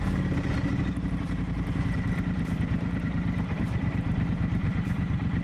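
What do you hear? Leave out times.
Triumph Bonneville Bobber Black's parallel-twin engine running through a full exhaust.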